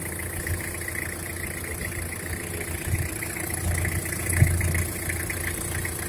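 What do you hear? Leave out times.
Turbodiesel engine idling steadily, heard at the open engine bay.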